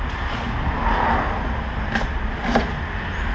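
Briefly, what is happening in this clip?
Cardboard shipping box being opened by hand: scraping and rustling of the cardboard as its packing tape is worked at with a small blade, with a few sharp clicks.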